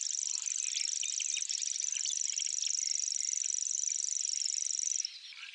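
Grasshopper warbler reeling: a high, steady, insect-like trill that stops about five seconds in, with short chirps of other birds underneath.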